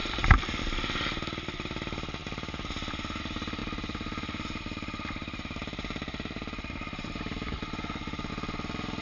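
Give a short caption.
Enduro motorcycle engine running at low, unevenly varying revs as the bike is ridden slowly along a rough trail.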